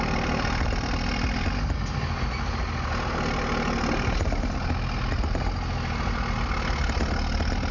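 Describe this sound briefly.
Dodge pickup's 24-valve Cummins inline-six turbodiesel running steadily at low road speed while towing a tandem-axle dump trailer.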